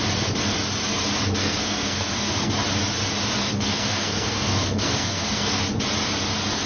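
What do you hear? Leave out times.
Conventional siphon-feed compressed-air spray gun spraying latex-style paint.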